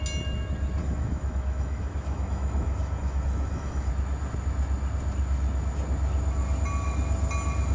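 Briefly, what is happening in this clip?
Mechanical railroad grade-crossing bell ringing, its clapper striking in a fast, even run with the bell's tone ringing on between blows as the crossing gates come down.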